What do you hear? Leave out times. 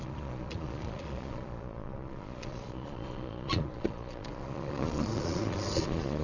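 Steady low hum of a car's engine and tyres as it drives slowly through an intersection.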